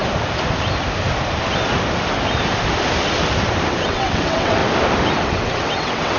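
Ocean surf breaking and washing over shoreline rocks: a steady rushing hiss of waves.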